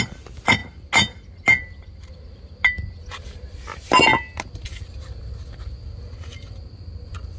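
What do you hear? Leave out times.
Spark plug being broken on a steel brake disc.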